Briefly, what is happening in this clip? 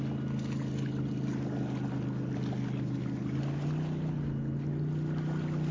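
A boat engine drones steadily out on the lake.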